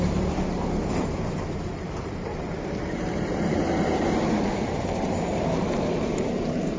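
A box-bodied utility truck and then a Nissan pickup drive past one after the other on a dirt road: steady engine hum with tyre noise on the dirt.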